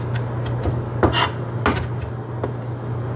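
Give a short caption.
Large kitchen knife chopping fresh herbs on a plastic cutting board: quick, irregular knocks of the blade on the board, in runs of several strokes, over a steady low hum.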